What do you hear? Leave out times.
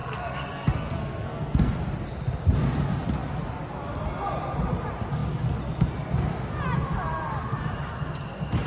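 Volleyballs being struck and bouncing on a sports-hall court, giving irregular sharp thuds, over the chatter of players in a large hall.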